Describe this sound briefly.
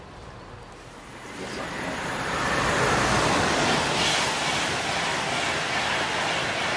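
A Class 390 Pendolino electric train running through at speed.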